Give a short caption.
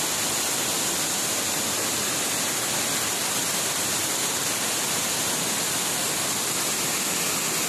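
A waterfall cascading down rocky tiers into a stream: a steady, loud rush of water with no change.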